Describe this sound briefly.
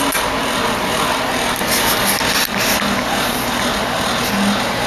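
Japanese Chin puppies feeding at a bowl of dry kibble.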